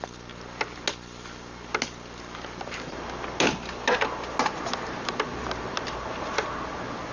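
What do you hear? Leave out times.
Hammer blows on a plastic pager.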